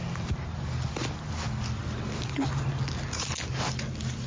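A few scattered crunches and small crackles from broken pieces of a paper mask being handled in the grass, the loudest a quick pair about three and a half seconds in, over a faint low hum.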